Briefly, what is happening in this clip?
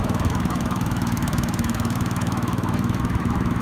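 Small engine of a 7¼ inch gauge miniature railway locomotive running steadily as the train gets under way and travels along the track, with the rumble of wheels on rail beneath it.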